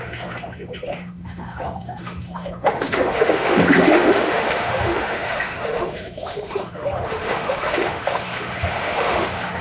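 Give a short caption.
Small sea waves lapping and sloshing against rocks at the waterline, in irregular surges.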